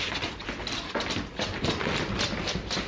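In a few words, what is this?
plastic bag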